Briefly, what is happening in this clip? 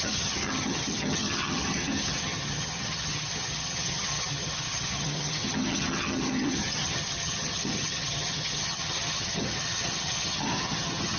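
Chickpea curry frying and sizzling in a metal pot while a metal ladle stirs through it, with irregular scrapes and knocks of the ladle against the pot. The chickpeas are being fried (bhuna) in their masala with green chillies.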